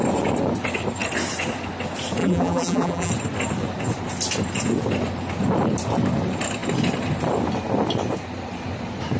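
Construction-site noise: a heavy diesel engine running steadily, with scattered short metal knocks and clanks over it.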